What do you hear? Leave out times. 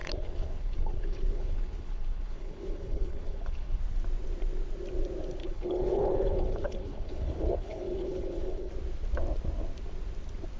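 Muffled underwater sound picked up by a camera in its waterproof housing.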